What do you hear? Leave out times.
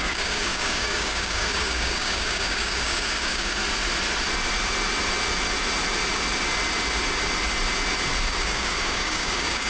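Elegoo Neptune 4 3D printer printing: a steady rush of its cooling fans with thin, high whining tones over it that change pitch a few times.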